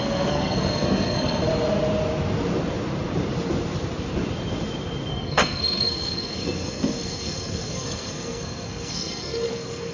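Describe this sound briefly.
Electric commuter train running past and away along the platform, its wheels squealing at times with thin high tones over the rumble, growing fainter as it leaves.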